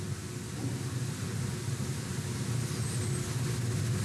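Steady low hum of background room noise, with no speech.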